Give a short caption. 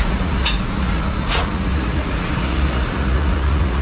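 Steady rumble of road traffic with vehicle horns honking.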